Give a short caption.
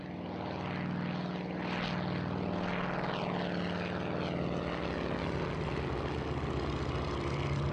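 Avro Anson Mk I's two Armstrong Siddeley Cheetah radial engines running at high power as the aircraft climbs out and flies past.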